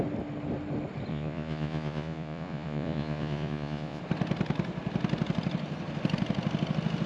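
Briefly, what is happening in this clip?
A wooden river ferry's motor running with a steady drone during the crossing.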